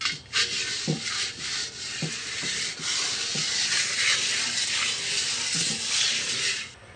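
Hands rubbing a wet paste over a copper pot's lid: a steady scrubbing hiss with scattered clicks and soft knocks, which cuts off abruptly near the end.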